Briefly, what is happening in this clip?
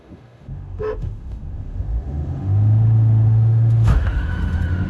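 Mahindra Scorpio's 2.2-litre diesel engine accelerating hard from a standing start.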